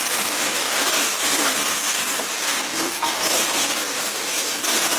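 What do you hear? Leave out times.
Plastic wrapping bag crinkling and rustling continuously as it is pulled off a kitchen appliance by hand.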